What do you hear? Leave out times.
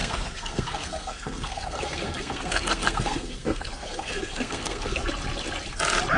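Water trickles from a stone fountain's spout over a man's hands.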